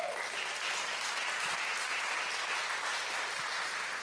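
Congregation applauding: a steady round of clapping from many people.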